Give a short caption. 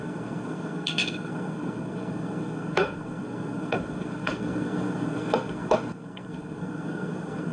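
Metal fork and knife clinking sharply against a stainless steel mixing bowl while a sauce-coated brisket is slit and turned.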